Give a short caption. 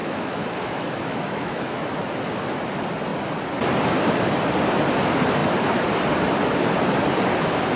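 Fast-flowing river water rushing steadily past boulders.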